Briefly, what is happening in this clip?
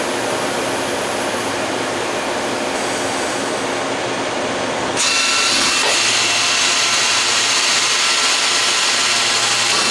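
Citizen Cincom M32 VIII Swiss-type CNC lathe machining: a steady whirring hiss with a thin high whine.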